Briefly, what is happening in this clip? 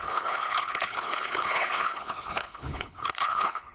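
Plastic toy police cars knocking and scraping against each other in a cardboard box as they are rummaged through and lifted out.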